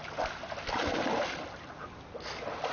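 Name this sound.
dog splashing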